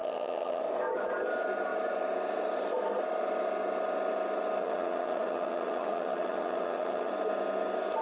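DF64 coffee grinder motor running steadily with a constant hum while the burr carrier is turned slowly to find the zero point.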